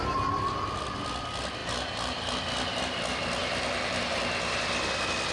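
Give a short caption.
A modified pulling tractor's engine running steadily at low speed, with a high whine over it that slowly drops in pitch.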